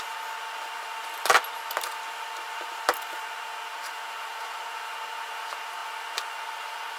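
Scattered small clicks and taps of wire ends and crimp connectors being handled as two ground wires are joined, the loudest about one and a half seconds in, over a steady hum.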